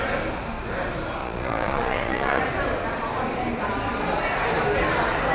宜蘭觀光酒廠, Yilan City - in the Tourist shopping
in the Tourist shopping, Many tourists
Sony PCM D50+ Soundman OKM II
Yilan County, Taiwan, 5 July 2014